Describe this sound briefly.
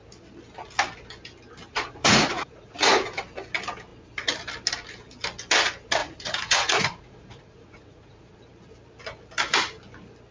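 Irregular plastic clicks, clacks and knocks as a Nerf blaster is handled and its snap-on barrel extension and stock attachments are fitted and removed.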